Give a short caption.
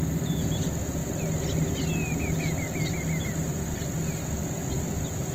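Steady low hum of the gondola ropeway's station machinery as the cabins run through the station, with two quick runs of high, falling chirps over it.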